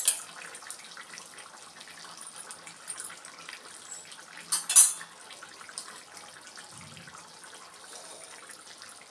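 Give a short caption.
Hot curry simmering in a clay pot on a gas stove: a steady low hiss and bubbling.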